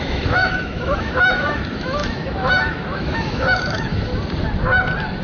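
Geese honking over and over, short calls coming one or two a second.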